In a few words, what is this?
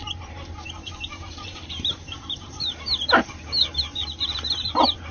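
chick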